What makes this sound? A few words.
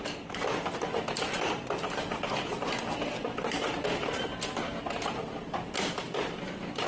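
printer parts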